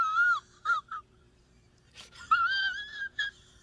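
A man's high-pitched, wavering whine in two bouts: a wobbling squeal at the start, two short squeaks, then after a pause a second, slightly rising whine.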